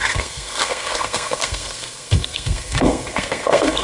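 Trading-card boxes and cards being handled on a table: scattered light taps and clicks, with a few soft knocks past the midpoint as boxes are moved and set down.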